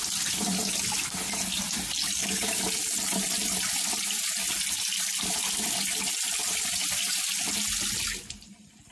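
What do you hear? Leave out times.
Kitchen tap running over a trout fillet as it is rinsed by hand in a stainless-steel sink.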